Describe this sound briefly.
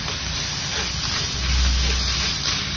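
Minced garlic and ground meat sizzling in a hot stainless wok as they are stir-fried with a silicone spatula.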